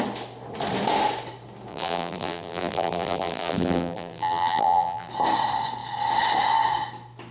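Several quick broom sweeps across a concrete garage floor, clearing a pile of metal shavings and pine needles, about one stroke a second. About halfway through, two longer scraping sounds with a squealing ring take over.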